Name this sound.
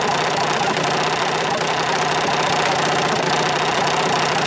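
dragster engine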